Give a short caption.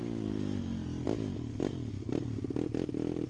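Pit bike's small single-cylinder engine running hard, its pitch rising and falling over and over as the throttle is worked through the track's turns. Frequent knocks and rattles sound from the bike bouncing over rough dirt.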